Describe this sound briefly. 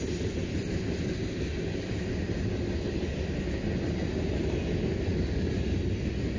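Freight cars of a long mixed manifest train (boxcars, tank cars and loaded flatcars) rolling past. Steel wheels on the rail make a steady low rumble with clickety-clack over the rail joints.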